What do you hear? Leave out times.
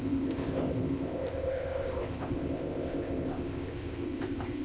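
Kintetsu electric train running, heard on board.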